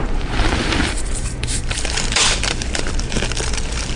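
Powdery reformed gym chalk crunching and crackling as it is pressed and crushed, with one louder, sharper crunch a little past halfway.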